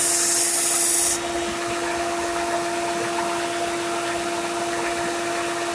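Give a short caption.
Grizzly 1x30 belt sander grinding a steel machete edge to raise a burr.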